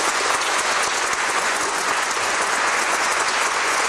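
Audience applauding steadily at the end of a live vocal performance with a Schrammel ensemble.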